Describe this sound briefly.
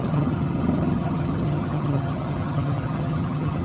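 Helicopter hovering: steady rotor and turbine noise with a low, fast-fluttering throb.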